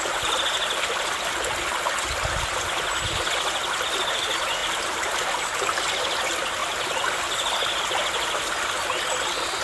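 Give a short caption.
A rocky mountain stream rushing over small cascades between boulders: a steady, even rush of water with no change in level.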